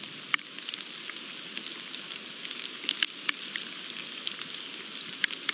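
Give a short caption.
Rain falling steadily with sharp drop clicks, under rolling thunder that swells and fades in waves. The thunder dies away for a while.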